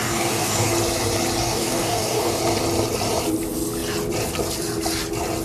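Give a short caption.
Water running steadily.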